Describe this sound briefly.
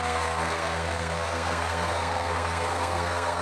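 Propeller airplane's engines running up.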